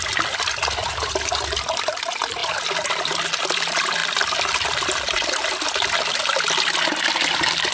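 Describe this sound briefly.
Water trickling steadily down a small gold sluice box as wet paydirt is poured into its head from a plastic gold pan.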